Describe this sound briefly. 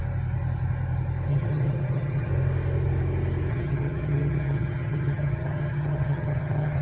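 Laden truck's engine droning steadily as it drives, heard from inside the cab along with road noise.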